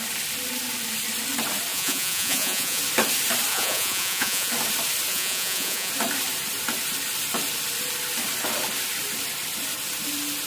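Chopped tomatoes and onions frying in oil in a kadhai, a steady sizzle, with scattered clicks and scrapes of a slotted spatula stirring them against the pan as the tomatoes cook down to soften.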